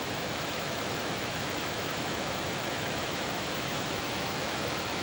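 Rain-swollen river in spate pouring over a low ledge and churning below it: a steady, loud rush of water.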